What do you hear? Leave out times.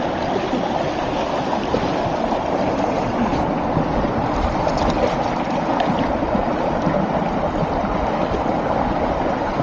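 Shallow mountain trout stream rushing over rocks in a fast riffle: a steady, even wash of water.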